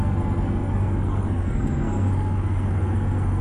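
Pierce Dash fire truck's diesel engine running steadily at road speed, with a constant low rumble of engine, tyres and wind.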